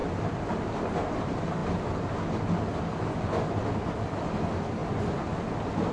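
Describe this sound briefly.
Spiced onion-tomato masala sizzling steadily as it fries in an aluminium kadai, with a few scrapes and knocks of a spatula against the pan.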